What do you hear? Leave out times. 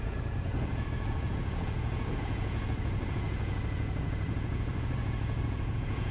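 Motorcycle engine running steadily at low speed in slow traffic, a continuous low rumble heard from the rider's seat.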